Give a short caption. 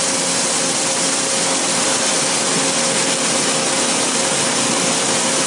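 Industrial horizontal band saw running steadily as it cuts through a piece of railroad rail: an even mechanical noise with a constant whine.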